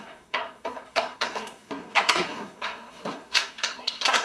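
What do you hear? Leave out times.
Electric motor of a Grizzly G0654 jointer being shifted into its sheet-steel stand.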